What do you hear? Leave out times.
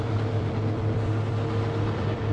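A loud, steady drone of dense rumbling noise over a low hum, like the rumble of a train or heavy vehicle.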